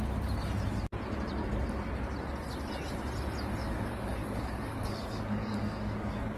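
Wild birds chirping in short, scattered calls over a steady low rumble, with a thin high tone for a couple of seconds mid-way. The sound cuts out completely for an instant a little over half a second in.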